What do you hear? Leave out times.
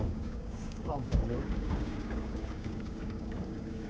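A boat's outboard motor running at a steady drone.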